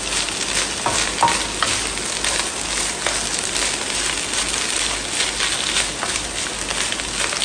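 Shredded chicken frying in oil in a nonstick frying pan, a steady sizzle, while a wooden spoon stirs it with scattered light clicks and scrapes against the pan.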